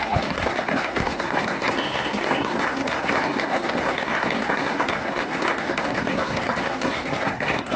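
A crowd of guests applauding and cheering, a dense steady clapping with a few whoops in the first couple of seconds.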